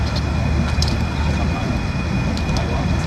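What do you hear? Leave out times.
Outdoor propane burner under a stockpot running with a steady low roar. Occasional sharp clicks come from metal tongs knocking against the pot as lobsters are moved in the boiling water.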